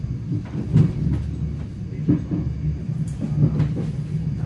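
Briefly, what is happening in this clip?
Cabin sound of an ÖBB class 4020 electric multiple unit running along the line: a steady low rumble of the wheels and running gear, with irregular clicks and knocks from the wheels on the track.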